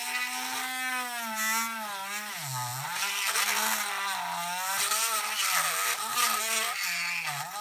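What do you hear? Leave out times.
Small handheld electric rotary tool cutting into a hard plastic toy car shell: the motor's pitch sags and recovers over and over as the bit bites into the plastic.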